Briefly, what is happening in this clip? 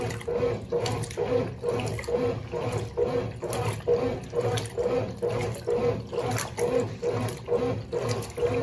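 Brastemp Baby Mondial 4 kg top-load washing machine agitating a load. Its Dual Action agitator swishes the water and clothes back and forth in a fast, even rhythm, over the steady hum of the motor. This is the wash stage, with the load rolling over well.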